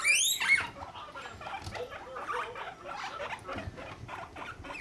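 Guinea pigs calling during mating: a loud, high-pitched squeal with quick rising sweeps in the first second as the boar mounts the sow, then a fast, quieter run of short calls.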